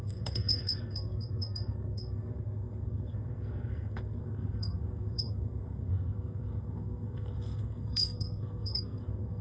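Small metal wind-chime tubes and acrylic diamond-painting pendants clinking together as the chime is handled: a quick run of light, high tinkles in the first couple of seconds, then a few single clinks, the loudest about eight seconds in. A steady low hum sits underneath.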